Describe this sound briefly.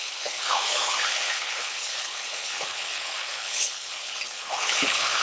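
Shredded chicken and canned diced tomatoes sizzling in hot oil in a saucepan while a wooden spoon stirs them, with scattered knocks of the spoon against the pan.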